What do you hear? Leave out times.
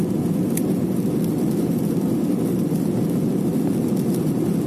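Airliner jet engines heard from inside the cabin during the takeoff roll.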